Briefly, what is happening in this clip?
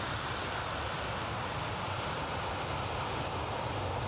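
Airbus A319 jet on approach and landing: the engine whine grows louder and drops in pitch as the aircraft passes.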